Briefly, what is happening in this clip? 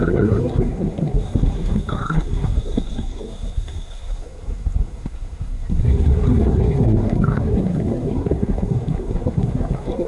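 Scuba diver breathing underwater through a regulator.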